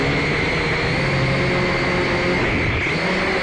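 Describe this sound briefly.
A cheap camera drone's electric motors and propellers buzzing loudly close to the microphone.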